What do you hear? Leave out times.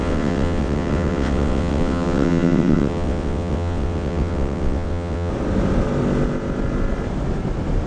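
Kawasaki Z650's parallel-twin engine running at highway speed, heard under heavy wind rush on the helmet-mounted microphone.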